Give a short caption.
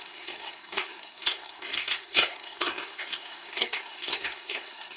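Hand chain of a manual chain hoist on a gantry crane being pulled hand over hand, the chain rattling through the hoist as it lowers a heavy hydraulic cylinder.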